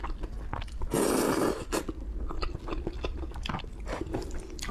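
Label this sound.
noodle slurping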